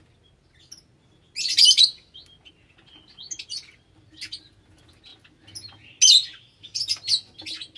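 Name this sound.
parrot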